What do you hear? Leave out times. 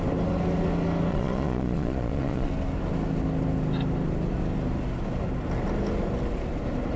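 Ford Mustang engine running at a steady cruise, with road and wind noise; its note rises and falls a little several times.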